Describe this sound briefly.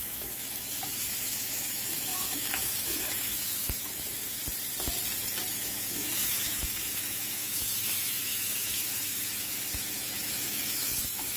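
Beef short ribs sizzling steadily in a hot nonstick frying pan, with a few light clicks and knocks as the meat is handled in the pan.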